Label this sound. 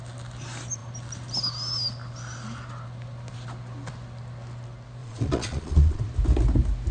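squeaky toy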